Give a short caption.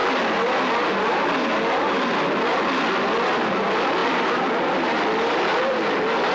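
Several 1970s Formula One engines revving on the starting grid, their throttles blipped over and over so that many pitches rise and fall at once in a dense, unbroken din.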